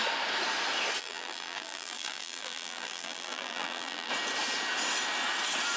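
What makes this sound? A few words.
train horn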